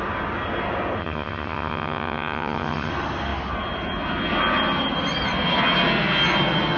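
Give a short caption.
Twin-engine jet airliner climbing out after take-off and passing overhead.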